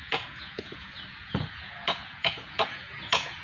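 Machete chopping into the husk of a green coconut: about seven sharp strikes at uneven intervals.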